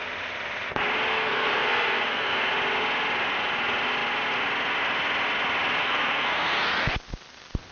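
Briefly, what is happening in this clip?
Steady hiss of an old optical film soundtrack.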